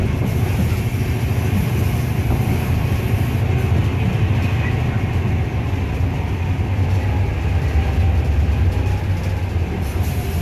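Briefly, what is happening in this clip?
EMD GL18B locomotive's eight-cylinder EMD 8-645 two-stroke diesel running steadily under the cab, heard from inside the cab.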